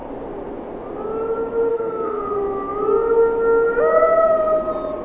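Wolves howling: long, smooth howls that waver slowly in pitch, starting about a second in and stepping abruptly up to a higher note about four seconds in.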